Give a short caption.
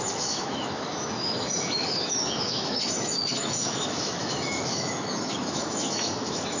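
Small songbirds chirping and singing, many short, high notes overlapping.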